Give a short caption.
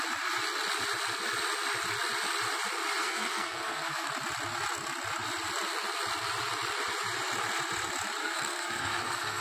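Jigsaw mounted upside down under a homemade plywood table, running steadily with its trigger locked on while its blade saws through a small wooden workpiece.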